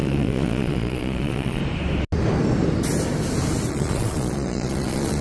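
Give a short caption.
Compressed-air spray gun hissing in on-and-off blasts as it sprays cleaner through an electric motor's stator windings to wash out gear oil, over a steady low machine rumble.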